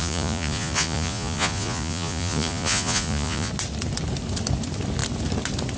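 Fire crackling: a steady low rumble with sharp pops scattered through it, the loudest about two and a half and three and a half seconds in.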